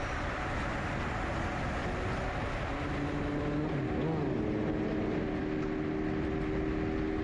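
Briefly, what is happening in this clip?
Wind rushing over a bike-mounted camera's microphone at racing speed in a road-cycling pack.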